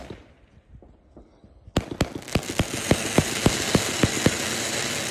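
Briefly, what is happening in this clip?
A multi-shot firework cake (battery) firing.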